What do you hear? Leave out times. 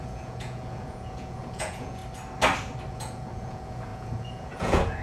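Interior of a JR 223 series electric train standing at a station: a steady electrical whine with a few sharp clunks and a short hiss of equipment, about four in all.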